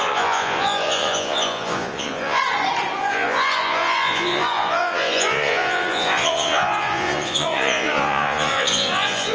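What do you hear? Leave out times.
Basketball dribbling and bouncing on a hardwood court in a large, echoing gym, with indistinct voices of players and spectators.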